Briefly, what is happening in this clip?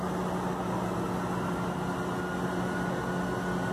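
Fire truck's diesel engine idling steadily: a constant hum with no change in speed.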